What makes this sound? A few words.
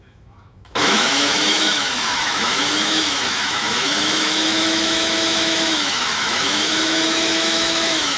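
blender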